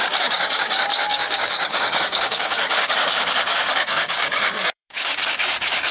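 Dense, steady rubbing noise close to the microphone, broken off briefly about four and a half seconds in.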